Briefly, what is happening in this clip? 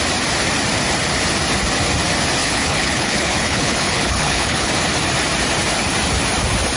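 Steady rush of water pouring over a stone weir and flowing on down the river, an even hiss across all pitches.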